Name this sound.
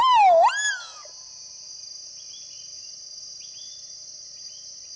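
great argus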